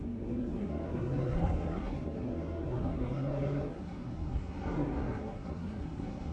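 2021 Corvette C8 Stingray's 6.2-litre V8 pulling hard under acceleration, heard from inside the cabin. The engine note climbs in pitch, holds, drops away a little after three and a half seconds in, then climbs again briefly about a second later.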